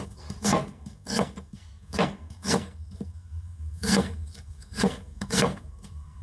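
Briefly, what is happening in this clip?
Kitchen knife slicing through ginger and striking a wooden cutting board.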